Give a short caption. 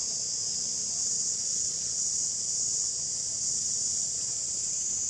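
A steady, high-pitched insect chorus drones on without a break.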